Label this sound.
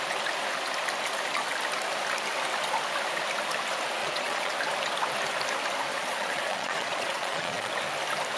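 stream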